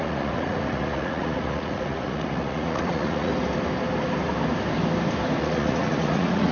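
Distant running of an Alstom diesel-electric locomotive hauling a container freight train as it approaches, a steady rumble that grows slightly louder toward the end.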